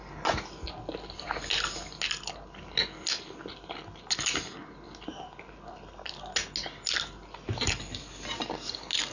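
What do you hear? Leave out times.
Close-up mouth sounds of eating: chewing and biting, with irregular sharp clicks and wet smacks, as pan-fried chicken thigh and a lavash wrap filled with cabbage salad are eaten.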